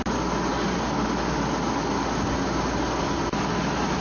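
Steady mechanical rushing noise with a low hum underneath. It cuts out twice for an instant.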